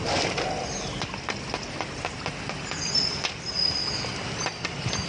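Crispy double-fried french fries crunching and snapping: a string of about ten sharp, irregular cracks starting about a second in, the sound of a well-crisped fry crust breaking.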